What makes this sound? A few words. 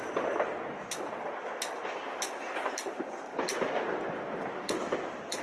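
fireworks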